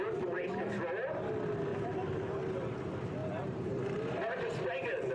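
Stock car engines running around the dirt track, their pitch rising and falling, with one engine note held steady for a couple of seconds midway.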